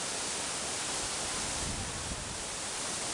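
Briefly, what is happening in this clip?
Waterfall rushing down a rock face and over boulders, a dense steady roar of falling water. Low rumbles from wind on the microphone come and go through it.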